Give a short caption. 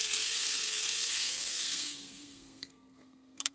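Electric angle grinders with sanding discs sanding a wooden board.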